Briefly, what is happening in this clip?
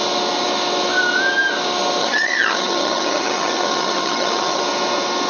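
Vacuum cleaner running steadily, its hose waved about on the floor.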